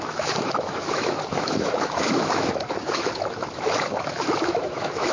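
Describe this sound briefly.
Water splashing and sloshing in quick, irregular strokes, from movement through shallow lake water.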